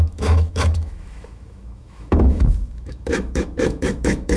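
Craft-knife blade scraping the white PVA paint off the edges of an MDF box in short, quick rasping strokes, with a pause about a second in. A single thump a little before halfway, then the scraping resumes at about three to four strokes a second.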